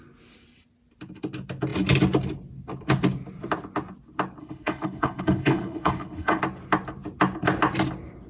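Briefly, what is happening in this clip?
Phillips screws being driven with a screwdriver to mount a Whirlpool top-load washer's shifter (position) switch on its transmission: quick runs of small clicks in two spells.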